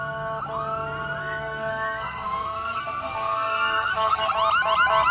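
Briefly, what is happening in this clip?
Sirens of an ambulance and a fire department squad in a rapid yelp.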